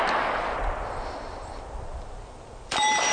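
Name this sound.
revolver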